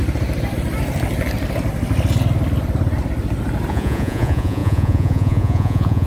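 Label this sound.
motorcycle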